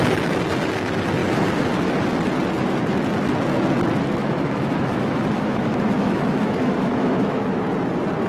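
Atlas V rocket's RD-180 main engine and two solid rocket boosters firing during the climb after liftoff: a steady, loud, crackling rumble.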